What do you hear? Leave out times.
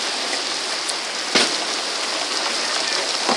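Steady rain pouring during a thunderstorm, an even hiss throughout.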